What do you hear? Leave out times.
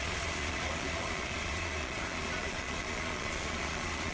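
Automatic car wash tunnel running: a steady low mechanical rumble under a constant hiss of water spray.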